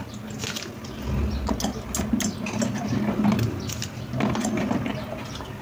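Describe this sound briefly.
Green olives dropped one by one into a plastic water bottle partly filled with water: faint, irregular clicks and taps, a few of them sharper.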